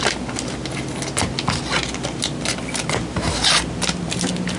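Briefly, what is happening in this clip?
Trading cards being handled and set down on a table mat: scattered soft clicks and taps.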